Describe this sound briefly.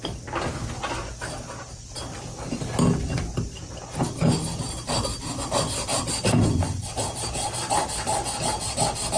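Hand scraping on copper plumbing: a few sharp knocks and clatters of tools.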